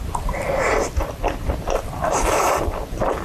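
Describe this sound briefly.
Mouth sounds of eating cheese-topped spicy cream fried rice: chewing and biting with many small clicks throughout.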